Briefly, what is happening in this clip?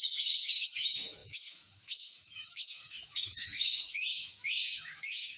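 A colony of zebra finches calling together: a dense, unbroken chatter of many short, high calls overlapping one another.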